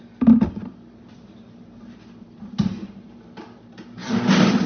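A few clunks of the Vitamix blender container and lid being handled and set down, then about four seconds in the Vitamix motor starts with a loud steady whirring as it blends ice and cashew milk.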